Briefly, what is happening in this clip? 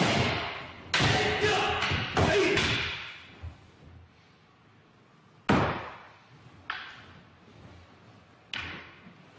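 Wooden staff (bō) and wooden sword striking each other in a kata exchange.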